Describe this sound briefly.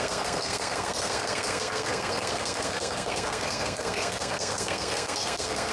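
Metal cobbler shaker being shaken hard with ice.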